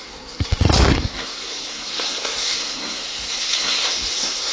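A loud thump about a second in, then plastic diaper bags rustling and scraping as they are dragged over a tiled floor.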